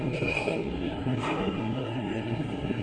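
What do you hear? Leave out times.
Alstom R160A subway car heard from inside as it runs through the tunnel toward a station: a steady rumble of wheels on rail.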